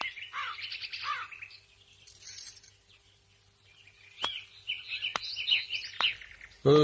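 Small birds chirping and twittering, with a few sharp clicks among the calls and a quiet gap of about two seconds in the middle. A short loud sound cuts in at the very end.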